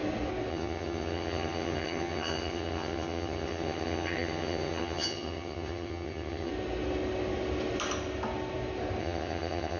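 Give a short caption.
LZMT CW6280D lathe turning a large steel tube.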